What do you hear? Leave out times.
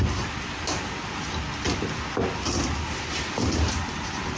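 A series of irregular light knocks and clicks as a perforated metal sheet is worked into the groove of a wooden frame with a small hand tool, and the frame is handled on a workbench.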